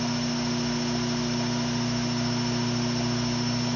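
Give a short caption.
A steady low hum with a layer of hiss, unchanging in pitch and level throughout.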